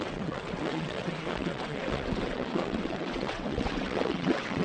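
Retriever splashing through shallow marsh water.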